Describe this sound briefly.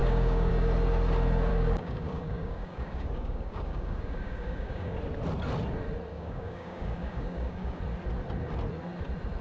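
Engine of an old vibratory roller running as it drives over loose dirt fill.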